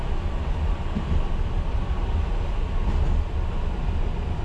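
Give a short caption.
Škoda 03T Anitra low-floor tram running along the track: a steady low rumble of wheels on rails with faint whining tones over it.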